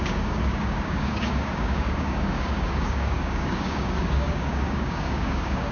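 Steady street traffic noise with a low rumble.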